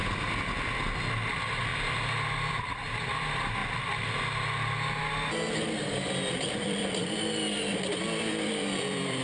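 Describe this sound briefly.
Dacia Duster No Limit hill-climb race car's engine revving hard, its pitch rising and falling through the gears under full acceleration.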